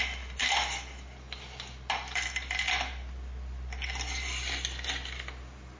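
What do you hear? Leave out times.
Metal-on-metal clinking and scraping as the outer leg of a KTM motorcycle front fork is slid back over its inner tube and cartridge on a metal bench. It comes in several short bursts of clicks and scrapes.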